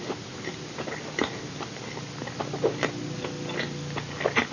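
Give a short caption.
A person chewing and biting food close to the microphone, with many small sharp mouth clicks.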